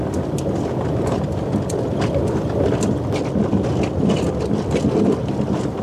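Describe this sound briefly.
Maruti Suzuki Alto 800's small three-cylinder engine running at low speed with a steady drone, the car body knocking and rattling now and then as it crawls over a rough, unpaved mountain track.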